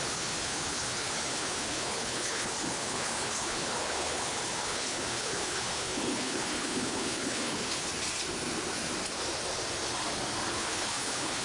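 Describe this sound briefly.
High-pressure water spray from a self-serve car wash wand rinsing a car's engine bay.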